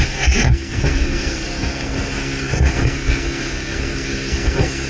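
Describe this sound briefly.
Boat engine running steadily while the boat is under way at sea, with a few sharp thumps as the hull meets the swell.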